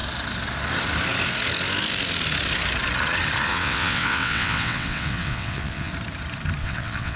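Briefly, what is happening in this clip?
Paramotor engine and propeller running throttled back during a landing.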